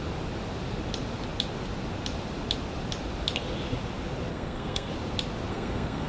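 Computer mouse clicking: about a dozen short, sharp clicks at uneven intervals over faint room hiss.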